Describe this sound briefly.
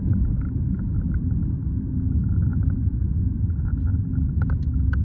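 Steady low rumble of engine and road noise inside the cabin of a moving Toyota compact sedan.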